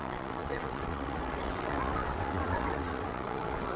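A car driving slowly past close by on a paved street, its engine and tyre rumble growing louder towards the middle as it passes, with passers-by talking.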